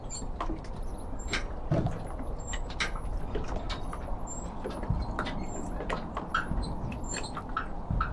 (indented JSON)
{
  "title": "Sand, Umeå. Moored - Sand, Umeå. Moored boats#2",
  "date": "2011-05-05 11:26:00",
  "description": "Small boats gently rocking, tied up on a small marina. The small boats are used to get to the nearby island across the river where some local people from Umeå have weekend cottages.",
  "latitude": "63.77",
  "longitude": "20.31",
  "altitude": "12",
  "timezone": "Europe/Stockholm"
}